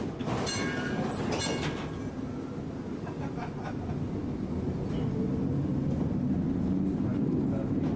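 1944 Pullman-Standard PCC streetcar running on its rails, heard from inside the car: a steady low rumble of traction motors and wheels that grows louder about halfway through.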